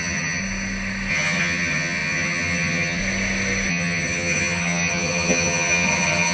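Steady hum of a powered-up desktop 5-axis CNC milling machine setup: a low drone with thin high-pitched whines over it. There is a single light tap about halfway through.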